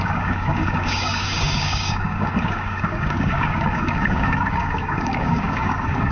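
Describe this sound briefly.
A scuba diver breathing through a regulator underwater.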